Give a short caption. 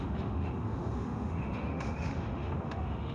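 Birds calling.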